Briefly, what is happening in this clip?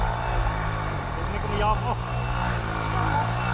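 Off-road enduro motorcycle engines revving hard and unevenly, climbing a steep dirt slope under load, over a steadier engine note underneath.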